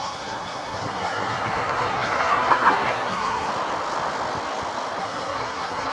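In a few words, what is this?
road traffic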